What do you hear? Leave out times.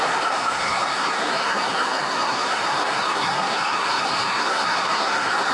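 Gas blowtorch flame blowing steadily against a fir plank, charring the wood's surface for a burnt-wood finish.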